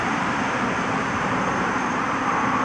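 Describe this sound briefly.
Road traffic noise: a steady rush of passing vehicles with a low engine hum.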